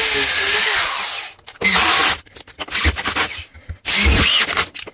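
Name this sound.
drill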